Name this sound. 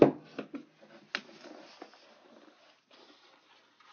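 book handling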